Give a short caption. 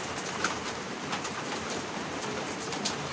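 Steady hiss of background noise with faint scattered ticks.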